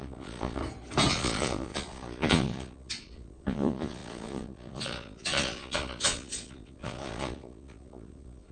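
Cardboard box being tipped and handled while chrome wire dish-rack parts are slid out of it: irregular scraping and rustling with sharp clicks of the metal pieces, quieter toward the end.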